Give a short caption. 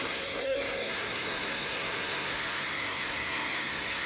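Infiniti G35's 3.5-litre V6 being run on a chassis dyno: a few short throttle blips.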